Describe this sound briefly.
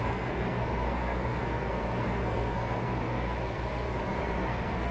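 Metro train running at speed, heard from inside the passenger car: a loud, steady rumble and rail roar with a steady high whine over it.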